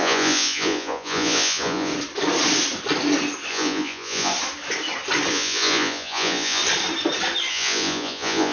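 Hand milking a cow into a metal pail: milk squirting from the teats into the pail in a steady rhythm of hissing squirts, one with each squeeze of the hands.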